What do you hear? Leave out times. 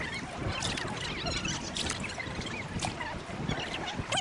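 Wet tidal mud squelching and sucking, with small irregular clicks and splashes of water, as hands dig for angelwing clams.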